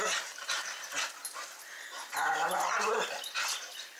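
A dog vocalizing while playing and wrestling with another dog, in two bouts about two and a half seconds apart.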